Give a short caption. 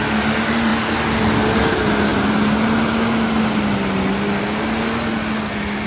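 Turbocharged diesel pulling tractor's engine revving in quick pulses at the line.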